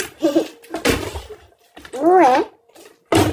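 An empty plastic water bottle is flipped and lands with a thud on a tabletop, falling on its side, a failed flip. Another sharp knock comes about half a second in. Voices exclaim around them, with one wavering, drawn-out call just past the middle.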